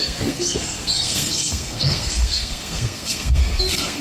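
Small birds chirping: several short, high chirps in quick succession in the first two seconds and a few more after, over low thumps on the microphone, the loudest about three and a half seconds in.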